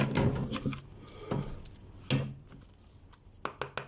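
A deck of tarot cards being handled and shuffled by hand: a few soft, separate clicks and taps of the cards, the sharpest about two seconds in and a quick cluster near the end.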